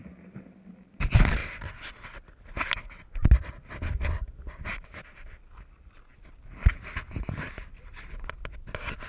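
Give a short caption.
Handling noise on the camera's microphone: fingers scraping, rubbing and knocking on the camera body in irregular bursts, with a few sharp knocks.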